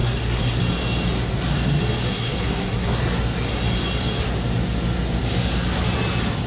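2015 Mazak VCN 530C CNC vertical machining center running with a steady low hum. A high whine comes and goes several times as its axes make rapid moves, and there is a single click near the end.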